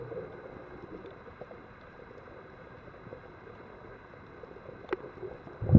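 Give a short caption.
Underwater recording of a scuba diver's exhaled breath bubbling from the regulator.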